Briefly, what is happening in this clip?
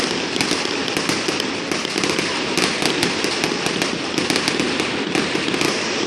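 Ground fireworks fountains spraying sparks: a loud, dense, continuous crackling hiss made of many rapid small pops.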